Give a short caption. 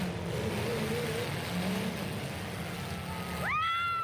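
Demolition derby cars' engines running and revving in pitch in a loud, continuous din.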